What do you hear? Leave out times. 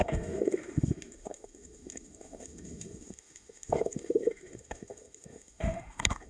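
Muffled underwater sound picked up by an action camera's housing: water rushing and gurgling past it with irregular soft low thumps as the freediver swims.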